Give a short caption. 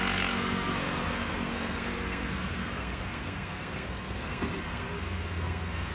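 Street noise from road traffic: a steady rumble of passing vehicles.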